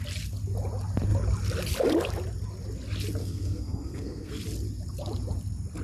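A hand paddle dipping and pulling through calm lake water from a small boat, a soft splashing stroke every second or so, the strongest about two seconds in.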